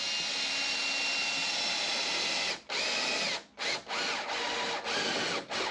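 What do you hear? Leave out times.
Power drill drilling an access hole through the underside of a car's hood for paintless dent repair. Two short bursts.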